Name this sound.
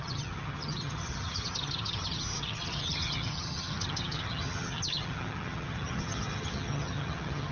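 songbird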